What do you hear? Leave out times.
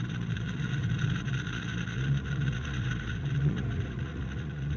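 Toyota MR2 turbo's 3S-GTE four-cylinder, boosted to 13 psi with no blow-off valve, pulling along at a steady engine speed with wind and road noise.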